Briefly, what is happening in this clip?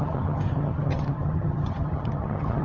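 Outdoor car-meet ambience.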